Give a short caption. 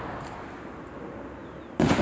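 Professional fireworks display.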